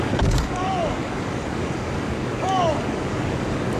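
Fast-running river rushing steadily. A sharp thump comes about half a second in, and two short calls that rise and fall in pitch come about a second in and near three seconds in.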